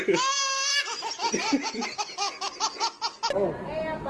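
A baby laughing hard: a high squeal, then a fast, regular run of laughs, about six a second, that cuts off suddenly near the end.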